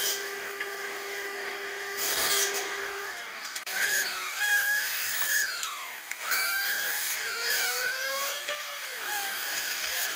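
A table saw runs with a steady hum and makes a short cut about two seconds in. About three and a half seconds in it gives way to a corded electric hand planer shaving a board, its motor pitch dropping as the blades bite and rising again as each pass ends.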